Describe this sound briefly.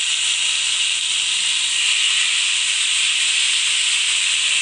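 Marinated chicken skewers sizzling in hot melted butter in a frying pan, a steady hiss.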